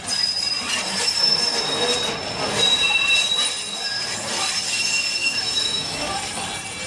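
Steel wheels of Pacific Electric streetcar 717 squealing against the rails as it rolls around the loop track. Several high squealing tones come and go and shift in pitch.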